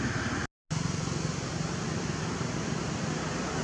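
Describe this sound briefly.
Steady outdoor background noise with a low hum.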